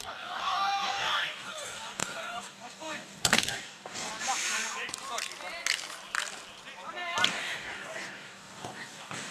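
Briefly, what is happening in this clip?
Five-a-side football in play: players shouting and calling to each other, with sharp thuds of the ball being kicked.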